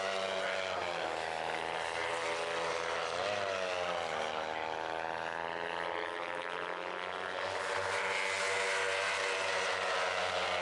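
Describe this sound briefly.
Several Kawasaki 300 parallel-twin race bikes running hard as they pass. Their engine notes rise and fall through the curves and gear changes.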